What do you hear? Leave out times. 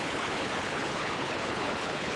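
Merced River's white water rushing through the Happy Isles rapids: a loud, steady rush with no let-up.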